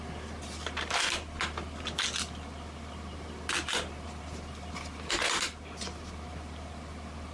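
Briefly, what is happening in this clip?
Hatsan Blitz .22 PCP air rifle, fitted with a DonnyFL Emperor silencer and 14mm end cap, firing single shots in semi-auto.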